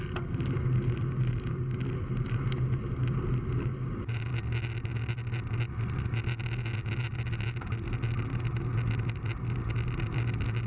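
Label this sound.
wind noise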